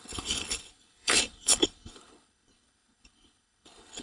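A single sharp shot a little over a second in from a suppressed Colt AR-15 carbine (14.5-inch barrel, Surefire FA556-212 suppressor) firing 5.56 M193 ball, with faint rustling just before it.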